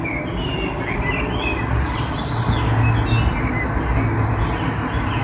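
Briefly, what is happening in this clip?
Small birds chirping in short, repeated calls over a low steady rumble.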